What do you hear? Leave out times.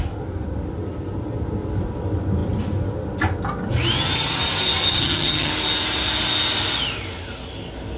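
Flush cycle of an M7 railcar toilet.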